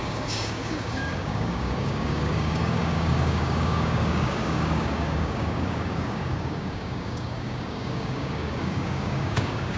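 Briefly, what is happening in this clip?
Heavy vehicle engine running in street traffic.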